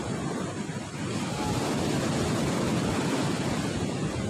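Ocean surf breaking and washing up a sandy beach: a steady rush of wave noise.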